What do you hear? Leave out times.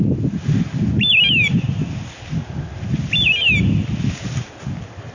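Bird-dog beeper collar sounding its hawk-scream point tone.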